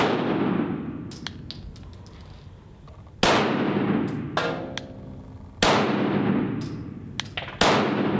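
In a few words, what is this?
pistol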